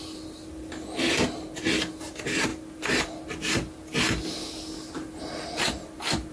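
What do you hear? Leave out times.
Thin wooden slats and a large wooden ring slid and shifted by hand across a tabletop: faint, irregular scrapes and light knocks of wood on wood, over a steady low hum.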